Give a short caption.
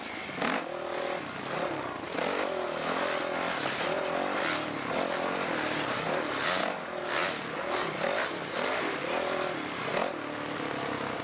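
Dirt bike engine being ridden hard around a dirt track, its pitch rising and falling again and again as the throttle is opened and closed, over a steady rushing noise.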